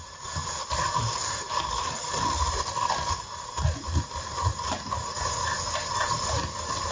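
Red electric hand mixer running steadily, its beaters whirring through egg yolks and sugar in a glass bowl, with a sharp click near the start.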